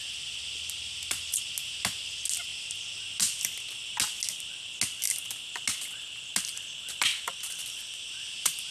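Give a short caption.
Machete blade chopping into a wooden stick.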